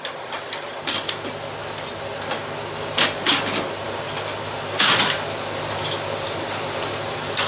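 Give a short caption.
Scattered sharp metal knocks and clanks as a trailer cargo load bar is worked loose and moved.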